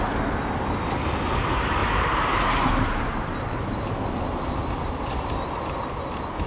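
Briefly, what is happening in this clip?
Steady rumble of a mobility scooter running along a snow-covered footpath, with road traffic passing close by.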